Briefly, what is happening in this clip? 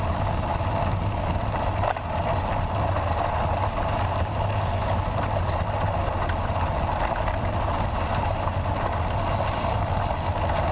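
Bike rolling over a dirt trail: a loud, steady rumble of tyres and rattle from the bike.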